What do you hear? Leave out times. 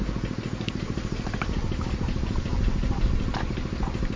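Raw chicken legs squelching and clicking as they are turned by hand in thick wet batter in a steel bowl, over the steady low drone of a small engine running.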